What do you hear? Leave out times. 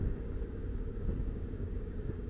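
Motorcycle running at road speed: a steady engine and road rumble.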